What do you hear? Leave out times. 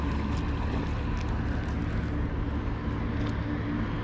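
Steady low drone of a large ship's engine on the river, an even hum with no change in pitch, with a few light clicks over it.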